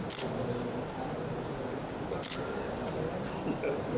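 Two short, sharp clicks about two seconds apart, over a faint background murmur.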